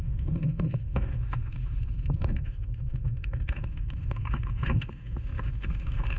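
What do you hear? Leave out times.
A 6-inch suction gold dredge heard from underwater, muffled through the camera's waterproof case: a steady low rumble with frequent clicks and knocks of gravel being drawn into the suction nozzle.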